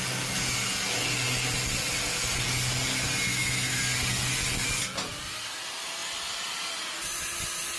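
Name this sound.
power tool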